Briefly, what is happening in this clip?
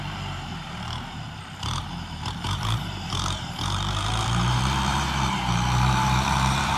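Kubota M6240 SUH tractor's four-cylinder turbo-diesel engine working hard while pushing soil.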